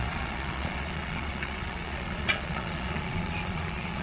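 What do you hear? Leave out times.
A heavy engine idling steadily.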